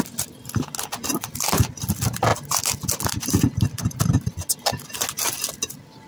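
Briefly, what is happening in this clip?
Bread dough being kneaded and shaped by hand on a countertop, with soft scattered taps.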